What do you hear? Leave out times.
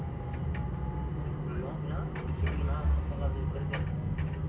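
A tram running along its route, heard from inside.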